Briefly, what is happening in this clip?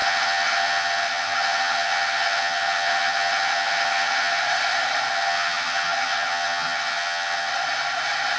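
Honda NSR 50's small two-stroke single-cylinder engine running at steady revs while the bike cruises, with a constant rush of wind.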